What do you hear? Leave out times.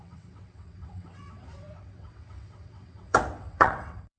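A wooden mallet drives a steel chisel into a wooden plank, chopping a mortise.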